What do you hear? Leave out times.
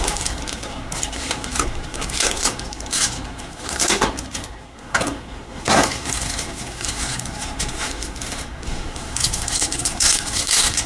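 Panini Flux basketball card box being opened and its foil packs handled and ripped open: irregular crinkling and tearing of the wrappers.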